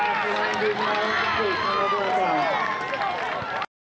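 Many voices of players and spectators shouting and cheering over one another in a dense clamor, cut off abruptly just before the end.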